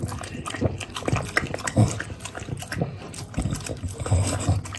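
French bulldog eating from a plastic bowl, with irregular wet chewing and gulping noises.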